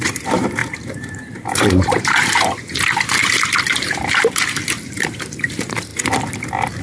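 Irregular small splashes and drips of water as a hand dip net scoops live fish out of a net pen.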